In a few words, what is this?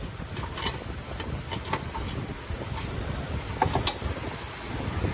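power wrench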